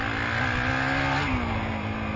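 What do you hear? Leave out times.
Suzuki DR-Z400 dirt bike's single-cylinder four-stroke engine being ridden hard, revving up and falling off again and again as the throttle is worked.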